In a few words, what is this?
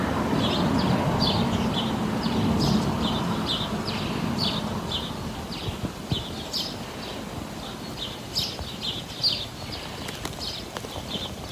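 bird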